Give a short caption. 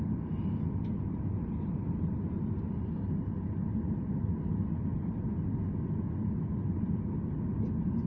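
Steady low rumble of a jet airliner's engines heard from inside the passenger cabin while taxiing, with a faint steady hum over it. The level holds even throughout, without the rising roar of take-off power.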